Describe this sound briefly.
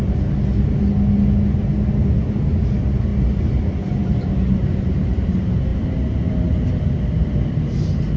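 Saloon noise inside a Class 350 Desiro electric multiple unit.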